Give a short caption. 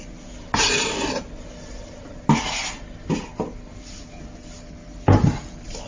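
Kitchen countertop handling sounds.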